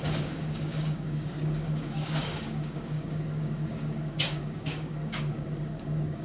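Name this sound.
water tap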